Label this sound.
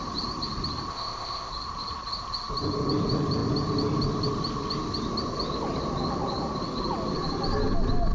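insects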